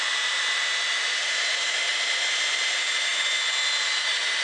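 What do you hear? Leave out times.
Heat gun running steadily, a blowing hiss with a thin whine over it, set to about 800 degrees and softening the glue in a drawer's dovetail joint.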